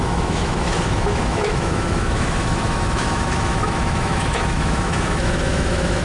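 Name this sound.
power tool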